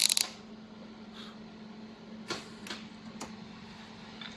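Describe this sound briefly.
Bodywork tools at work over a steady low hum.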